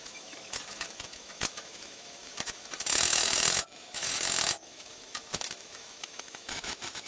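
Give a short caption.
Electric arc welding on a steel frame.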